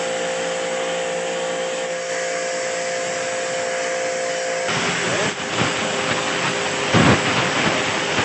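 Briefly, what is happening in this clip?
Travino portable high-pressure washer, an induction-motor unit, running steadily with a whine while its jet sprays water onto a split-type air conditioner's evaporator coil.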